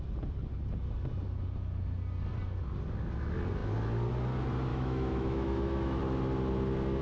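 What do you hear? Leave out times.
Side-by-side UTV engine running hard while driving over sand dunes.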